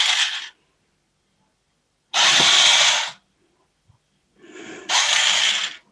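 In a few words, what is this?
toy robot motor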